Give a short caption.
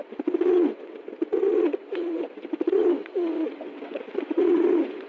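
White domestic pigeon cooing over and over, about a dozen low calls in quick succession.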